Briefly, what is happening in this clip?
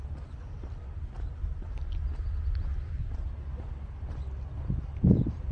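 Footsteps of a person walking on a path over a steady low rumble.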